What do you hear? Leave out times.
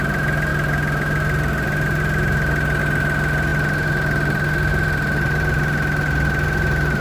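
Dacia Sandero's TCe 90 engine, a 1.0-litre three-cylinder turbo petrol, idling steadily under an open bonnet. A constant high whine runs over the low engine hum.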